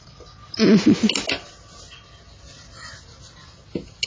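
Fabric being handled and shifted at a sewing machine, with no stitching: a brief rustle with sharp clicks about a second in, then two faint clicks near the end.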